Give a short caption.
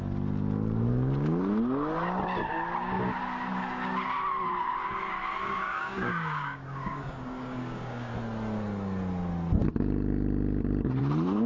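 A BMW M3's twin-turbo straight-six revving hard, its pitch rising and falling, while the rear tyres spin and squeal in three long bouts of wheelspin.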